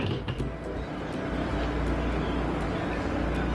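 A few quick sharp snips of scissors cutting into a hard rubber toy in the first half-second, then a steady low hum of a room air conditioner.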